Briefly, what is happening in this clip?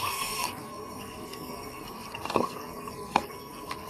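Underwater ambience picked up by the diver's camera.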